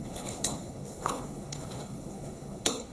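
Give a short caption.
Plastic Lego pieces being handled and set down on a wooden table: a scattering of light clicks and taps.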